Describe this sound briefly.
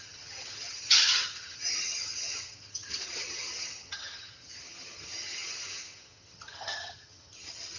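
Aerosol spray-paint can hissing in repeated short bursts, with brief pauses between them, as paint is sprayed on.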